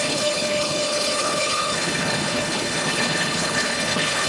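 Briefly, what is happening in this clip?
Homag BAZ 32/50K Optimat CNC machining centre routing a wood panel: a steady, dense whir of the router spindle cutting, with steady whining tones that shift a few times.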